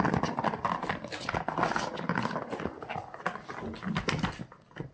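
Plastic ball rolling fast around the plastic track of a cat's ball-track toy, a continuous rattling rumble that fades out about four and a half seconds in.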